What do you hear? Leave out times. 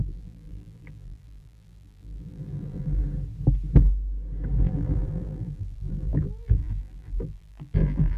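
Kayak paddling on calm water: paddle strokes splashing, with scattered sharp knocks and a steady low rumble on the microphone.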